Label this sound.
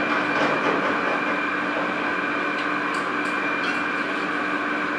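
winery machinery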